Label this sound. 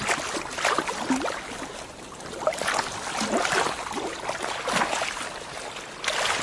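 water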